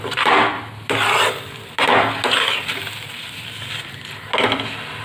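Metal spoon scraping around a metal kadhai while stirring thick besan halwa, in a few separate strokes: three close together in the first half and one more near the end.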